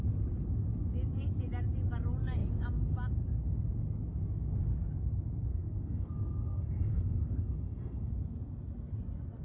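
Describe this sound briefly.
Steady road and engine noise inside a moving van's cabin, a dense low rumble, with short snatches of voices a few times.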